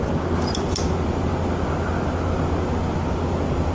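Two sharp clicks, about a fifth of a second apart and about a second in, from small pliers snapping shut while crimping a toy car's thin metal axle onto its pin. A steady low hum sits underneath.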